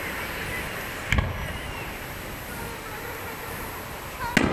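Two aerial firework shells bursting, each a single sharp bang with a short tail, about three seconds apart.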